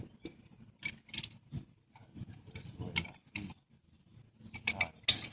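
Short, irregular metallic clicks and rattles as an Echo chainsaw's chain and bar are handled during refitting, with one loud metal clank about five seconds in as a wrench is set down on the other tools.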